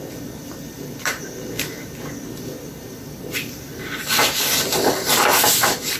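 Sheets of drawing paper rustling and sliding for about two seconds as one drawing is lifted away and another laid in its place, after two faint taps; otherwise near silence.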